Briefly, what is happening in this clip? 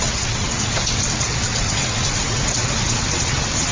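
Steady rain falling.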